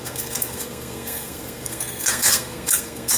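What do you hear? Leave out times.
Scattered clinks and knocks of kitchen utensils and pots being handled, a dozen or so short strikes spread irregularly.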